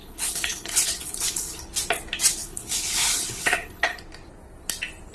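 Mustard seeds dropped into hot cooking oil, crackling with scattered sharp pops as they start to splutter, with a brief sizzle a little past the middle.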